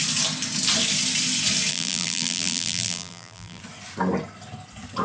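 Kitchen tap running water, shut off abruptly about three seconds in. Two short throat sounds follow near the end, with the head tipped back.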